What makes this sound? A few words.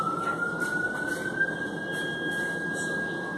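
siren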